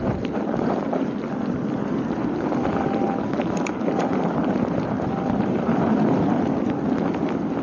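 Fat-tyre bicycle rolling fast over packed snow: a steady crunching hiss from the tyres, with a sharp click about four seconds in.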